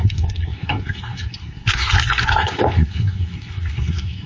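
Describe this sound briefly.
Water splashing and dripping as a multi-hook fishing line is hauled up out of the sea into a small wooden outrigger boat.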